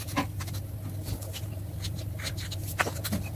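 Pencil drawing on a sheet of red craft paper: faint, light scratching strokes coming and going, a little more often near the end.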